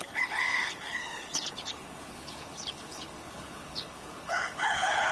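Chickens calling, with a rooster crowing near the end in one long call that falls slightly. A couple of sharp clicks come right at the start.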